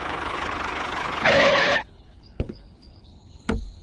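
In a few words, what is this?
tractor engine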